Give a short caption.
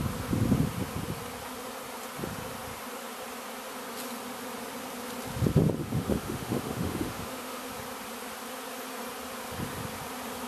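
A honeybee swarm in flight: a dense, steady hum of many bees, with a few brief louder swells now and then.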